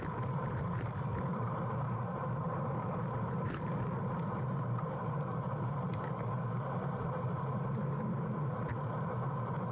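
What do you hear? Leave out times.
Steady wind buffeting and tyre-on-road rumble picked up by a bike-mounted action camera on a road bike riding at about 40–50 km/h, with scattered sharp clicks.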